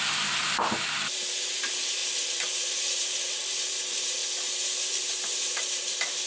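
Meat and grated carrot sizzling steadily as they fry in a non-stick frying pan, stirred with a wooden spatula. A sharp tap about half a second in, and a few faint ticks later.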